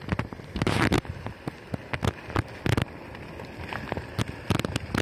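Onewheel rolling over rough, cracked asphalt: a steady rumble from the tyre broken by irregular crackles and knocks as it passes over cracks and loose grit.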